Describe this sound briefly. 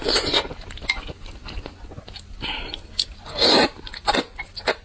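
Close-miked eating sounds from a person chewing and biting spicy noodles and crawfish: wet chewing and small clicks.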